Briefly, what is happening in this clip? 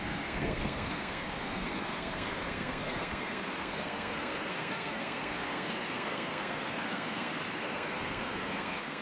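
Waterfall: a steady, loud rush of falling and splashing water.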